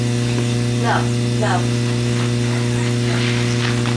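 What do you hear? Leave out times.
Steady electrical mains hum with a stack of overtones, unchanging throughout, with a few faint brief sounds over it.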